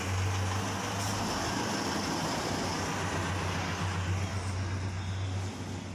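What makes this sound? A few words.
liquid pouring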